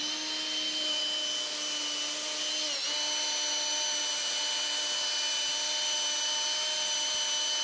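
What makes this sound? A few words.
cordless drill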